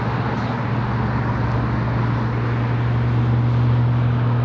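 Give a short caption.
Diesel locomotive engine running with a steady low drone, over road traffic noise.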